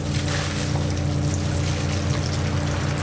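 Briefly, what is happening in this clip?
Hot oil in a deep fryer sizzling and bubbling hard as a batch of bugak is tipped in and stirred with wire skimmers.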